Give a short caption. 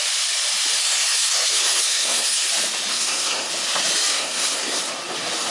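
Steady steam hiss from a 15-inch gauge 0-4-2 side tank steam locomotive, built in 1996 by the Exmoor Steam Railway, standing in steam on a turntable.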